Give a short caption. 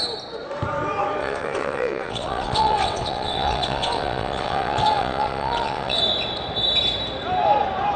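Live basketball game sound in an echoing gym: the ball bouncing on the hardwood court, sneakers squeaking, and voices of players and spectators.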